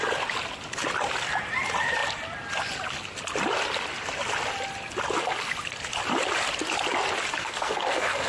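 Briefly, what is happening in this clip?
Shallow seawater splashing irregularly around a bullmastiff as it is washed by hand while standing in the water.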